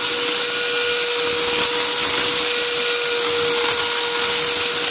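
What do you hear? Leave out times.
Upright vacuum cleaner running steadily on carpet, its motor holding one constant hum over a high rushing hiss, with scattered crunches and clicks as bits of debris are sucked up.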